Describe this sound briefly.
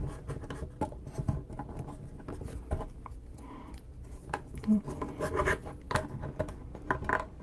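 Irregular light clicks, taps and scraping of small wooden model pieces being handled and pushed into a tight fit.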